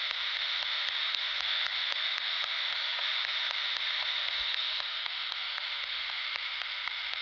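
Spirit box (SB7) sweeping through radio frequencies: loud steady static with quick regular clicks, about four a second, as it steps from station to station.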